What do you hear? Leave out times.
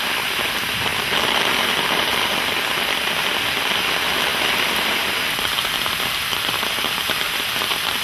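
Steady rain falling, an even hiss with no letup.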